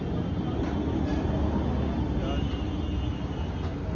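Busy restaurant-entrance ambience: background voices chattering over a steady low rumble, with a few brief sharp clinks.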